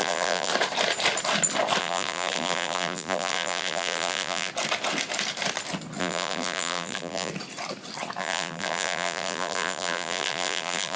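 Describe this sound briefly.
A dog eating dry kibble fast from a plastic bowl: rapid crunching with pellets clattering against the bowl, nearly nonstop with a few brief pauses.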